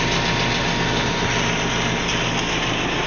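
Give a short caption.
A 3-ton Nordyne heat pump's outdoor unit running: the steady hum of its compressor and condenser fan.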